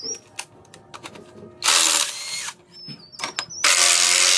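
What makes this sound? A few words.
impact wrench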